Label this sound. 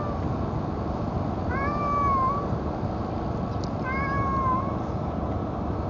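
cat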